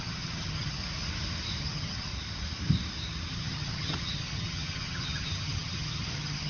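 Evening outdoor ambience: a steady low rumble with faint, scattered insect chirps. A single short low thump comes about two and a half seconds in.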